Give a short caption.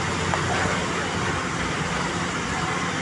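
Steady engine and road noise of a moving vehicle, a constant low drone.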